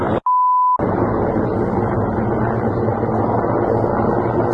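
A short 1 kHz censor bleep near the start, then the steady, loud drone of an Mi-24 helicopter's rotors and twin turboshaft engines.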